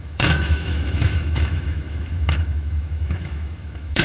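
Aerial fireworks exploding: a sharp bang about half a second in, a few fainter pops, then a second sharp bang near the end, each trailing off in crackle, over a steady low rumble.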